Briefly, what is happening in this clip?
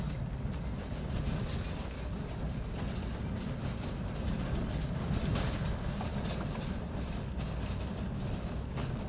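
Wire shopping cart rolling across an asphalt parking lot, its wheels and basket rattling steadily.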